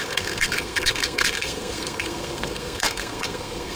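Sharp clicks and snaps as an oxyhydrogen (HHO) gas burner is being lit. A quick run of about eight comes in the first second and a half, then a few single ones, the loudest about three seconds in.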